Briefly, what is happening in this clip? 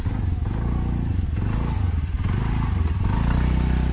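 Motor scooter engine coming in after a few clicks, revving as the scooter pulls away.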